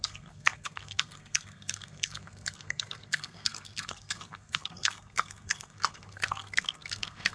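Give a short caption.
A poodle eating a wet meal of oatmeal and vegetables from a bowl: many rapid, wet chewing clicks over a low steady hum.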